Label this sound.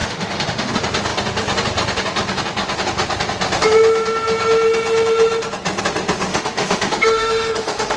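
steam locomotive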